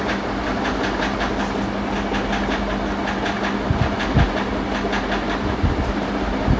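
Hand mixing a crumbly mixture of rolled oats, flour and ghee with jaggery syrup on a plate: fingers rubbing and pressing the grains against the plate give a run of scratchy clicks, several a second, over a steady low hum.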